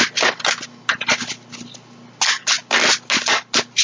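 A tarot deck being shuffled by hand: a run of quick, irregular card snaps and flicks, with a brief lull about halfway. The deck is hard to shuffle.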